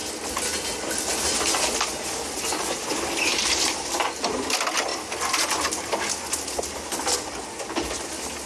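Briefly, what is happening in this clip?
Open safari vehicle driving slowly off-road through bush: a low, steady engine hum under frequent cracks and scrapes of branches and grass against the vehicle.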